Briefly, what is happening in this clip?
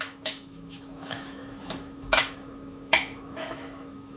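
Craft knife cutting photo paper on a cutting mat, with the paper being handled: a handful of short, separate scratching strokes over a faint steady hum.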